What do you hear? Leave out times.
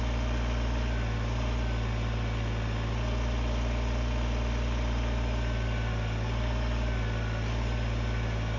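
Kubota BX23S compact tractor's three-cylinder diesel engine running steadily while its backhoe digs, the note shifting slightly now and then as the load changes.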